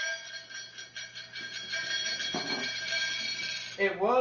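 Bright, continuous jingling of small bells, steady with a fast shimmer through it, that cuts off suddenly about four seconds in.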